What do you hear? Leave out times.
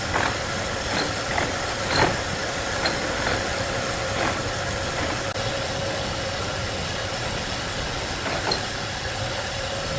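Large band sawmill machinery running in the shed: a steady hum with scattered knocks and clanks.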